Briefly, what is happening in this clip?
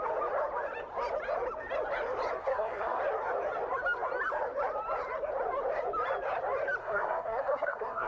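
Dogs barking.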